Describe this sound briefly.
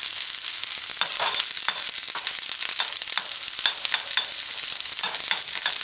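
Sliced onions sizzling in coconut oil in a stainless steel skillet as they sauté. A few sharp clicks come from a cooking spoon stirring and scraping against the pan.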